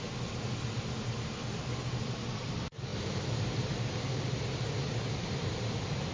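Steady rush of water from a waterfall and river rapids, breaking off for an instant about three seconds in.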